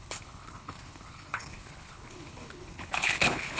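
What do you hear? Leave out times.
Rustling of banana leaves and undergrowth.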